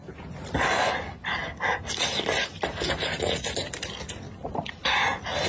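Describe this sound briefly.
Close-up eating sounds: wide noodles slurped from a spicy broth, with wet chewing and loud breaths between mouthfuls, in irregular bursts.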